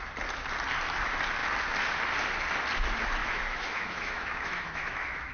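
Audience applauding: a dense patter of many hands clapping that starts abruptly, holds steady, and dies away near the end.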